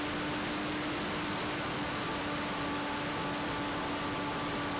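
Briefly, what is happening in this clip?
Electric motor and propeller of a Parkzone F4U Corsair model plane whining steadily in flight, heard close-up from a camera on the plane, with a rush of airflow noise.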